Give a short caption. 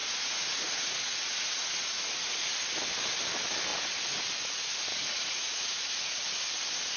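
4-4-0 steam locomotive No. 17 hissing loudly and steadily as steam vents from its open cylinder cocks while it rolls slowly out.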